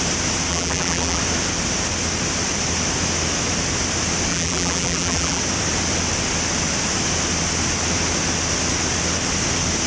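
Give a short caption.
Steady roar of rushing air on an outside-mounted microphone, with the low drone of a Van's RV-10's engine and propeller running steadily at cruise underneath.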